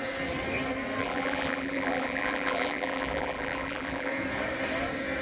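Racing snowmobile engines running steadily together on the track, blended into one even drone with no single pass-by standing out.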